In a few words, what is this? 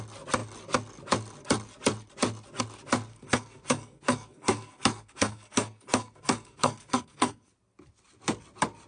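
hand tool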